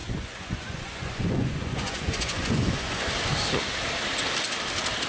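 Miniature railway train approaching along the track, its wheels rumbling and clicking on the rails more and more from about one and a half seconds in, under wind buffeting the microphone.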